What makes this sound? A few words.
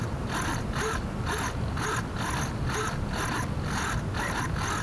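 RC servo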